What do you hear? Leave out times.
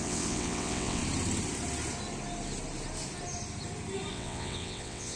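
Outdoor village ambience at dawn.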